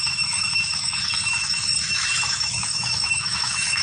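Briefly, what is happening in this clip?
Steady high-pitched insect chorus: one unbroken tone with fainter overtones above it, over a low steady rumble.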